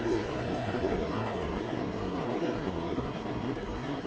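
New York City subway R160B train with Siemens propulsion pulling out of a station: a steady, loud rumble of wheels on rail that eases slightly as the last cars go by.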